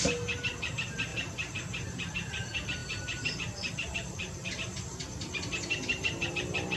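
Insects chirping in a steady rhythm, several chirps a second. Near the end comes one sharp, loud report from a PCP air rifle firing.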